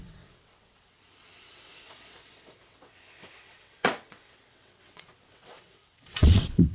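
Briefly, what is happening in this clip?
Knocks and thumps in a small room.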